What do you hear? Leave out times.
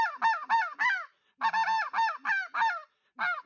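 NoCo White Out snow goose call blown in fast runs of short, sharp barks, four to six notes to a run with brief pauses between. The notes are tongued quickly ("da-ta") so the call sounds like several snow geese rather than one.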